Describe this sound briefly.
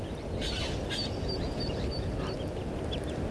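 An Egyptian goose family with goslings feeding in shallow water.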